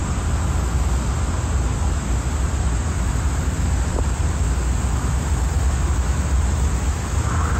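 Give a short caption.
Steady chorus of summer insects, a continuous high-pitched drone, over a low rumble.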